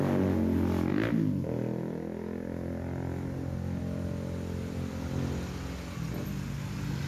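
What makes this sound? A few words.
road traffic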